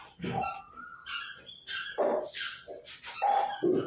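A marker squeaking and scratching on paper in a series of short, faint strokes as a word is handwritten.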